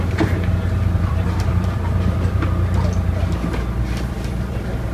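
A few light clicks and knocks as a speaker mounting bracket is fitted back onto a TV-lift cabinet, over a steady low hum that drops slightly about three and a half seconds in.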